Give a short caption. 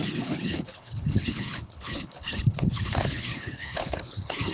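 Redcat RS10 RC rock crawler's electric motor and drivetrain whirring in bursts as it is driven while wedged in a narrow crack, trying to crawl out.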